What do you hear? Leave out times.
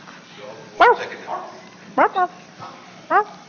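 A dog barking.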